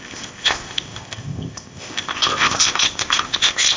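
Small clicks and smacks from a baby being spoon-fed puree, faint at first and coming thick and fast in the second half.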